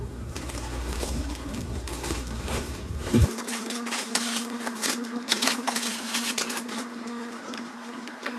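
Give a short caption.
Crinkling and rustling of plastic wrapping and the cardboard parcel box being handled during unpacking, with many small irregular clicks and taps.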